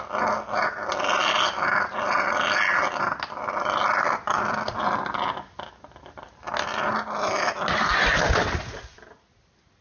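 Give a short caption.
African grey parrot growling.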